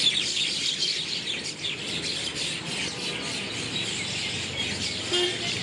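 A flock of birds chirping together: many short, overlapping calls at once.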